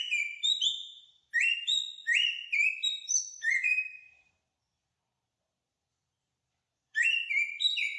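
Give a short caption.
Greater racket-tailed drongo singing: short phrases of quick, rising whistled notes, with silent pauses between them.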